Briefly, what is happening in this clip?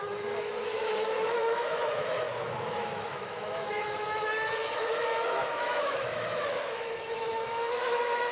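2010 Formula 1 cars' 2.4-litre V8 engines screaming at high revs as cars pass one after another, the pitch rising and falling as they lift off and accelerate through the corner.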